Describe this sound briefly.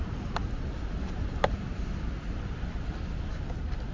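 Steady low rumble of city street traffic with some wind.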